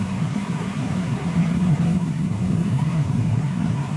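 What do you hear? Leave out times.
Steady low rumble picked up by an outdoor webcam microphone, with no distinct events.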